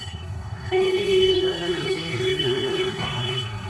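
A vehicle horn sounding one long steady note, held for about three seconds from about half a second in.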